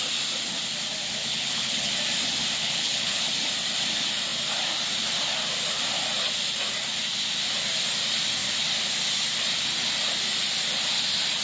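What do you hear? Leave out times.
High-pressure water jet from a pressure-washer wand hissing steadily as it rinses foam off a car, with the washer's engine running underneath.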